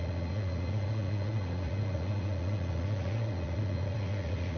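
Washing machine on its spin cycle, running steadily with a low hum.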